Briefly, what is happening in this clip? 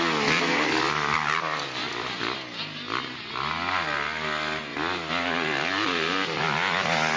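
Motocross bikes on a dirt track, their engines revving up and down again and again as the riders open and close the throttle through the turns and jumps.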